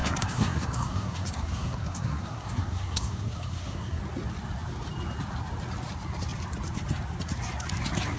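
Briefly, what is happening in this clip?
Morgan gelding's hooves beating on soft arena dirt as he canters under a rider, a steady run of dull hoofbeats with a few sharper knocks.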